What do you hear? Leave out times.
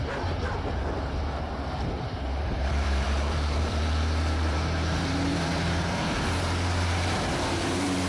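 Ursus tractor's diesel engine running as the tractor approaches pulling a manure spreader.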